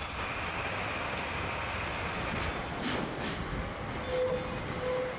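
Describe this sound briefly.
DD51 diesel-hydraulic locomotives shunting oil tank wagons.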